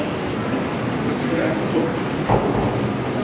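Indistinct murmur of voices over steady room noise, heard through the hall's microphone. A single low thump comes about two and a half seconds in.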